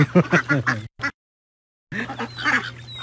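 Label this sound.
duck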